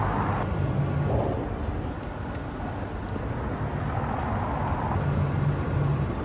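City street ambience: a steady hiss of distant traffic with a faint low hum, changing abruptly several times.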